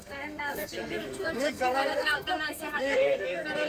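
Speech only: people talking, with several voices overlapping in chatter.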